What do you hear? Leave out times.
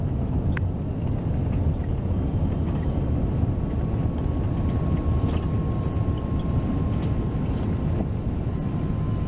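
Cabin noise inside an Airbus A380 as it lands and slows on the runway.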